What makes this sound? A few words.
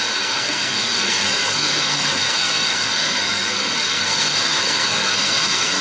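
steam locomotive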